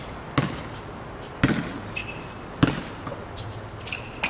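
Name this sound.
basketball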